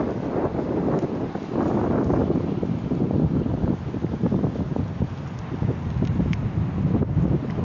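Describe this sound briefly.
Wind buffeting the microphone over the crunch of footsteps on beach pebbles, with a few sharp clicks of stone.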